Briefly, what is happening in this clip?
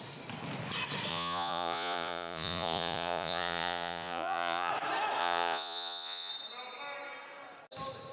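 Players and spectators shouting in an echoing gymnasium during a basketball game, with a basketball bouncing on the hardwood.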